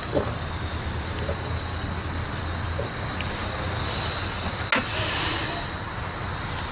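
Subway car interior ambience: a low rumble under a steady high-pitched whine with a faint regular chirping in it, and one sharp click about five seconds in.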